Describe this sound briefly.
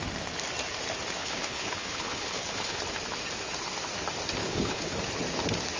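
Heavy rain falling steadily, a dense even hiss.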